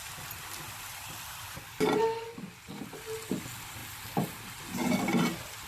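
Metal spatula stirring and scraping diced boiled potatoes in a metal kadai, over a faint steady sizzle of frying oil. The scraping strokes start about one and a half seconds in, one with a brief metallic ring from the pan.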